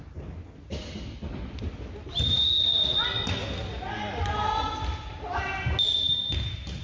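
A referee's whistle blows sharply about two and a half seconds in, and again about six seconds in, during a youth volleyball rally in a gym. Between the blasts come thuds of the ball being hit and high voices calling out.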